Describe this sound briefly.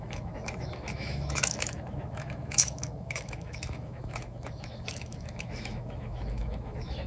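Cavalier King Charles spaniel puppy gnawing on a hard plastic teething toy: scattered clicks and crunches of teeth on plastic.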